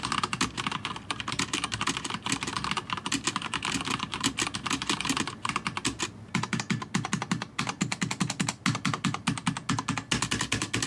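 Stock, unmodified mechanical keyboard with Cherry MX Red linear switches being typed on, a fast clatter of plastic key strokes straight out of the box. About halfway through the strokes become slower and more separate, then they speed up again near the end.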